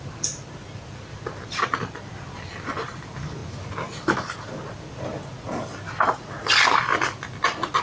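Thick glossy pages of a large hardcover artbook being turned by hand: faint, scattered paper rustles and soft clicks, with the loudest page-turn rustle about six and a half seconds in.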